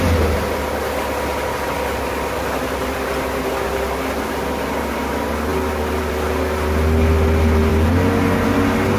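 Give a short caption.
Pontoon boat's outboard motor running underway over a steady rush of wind and water.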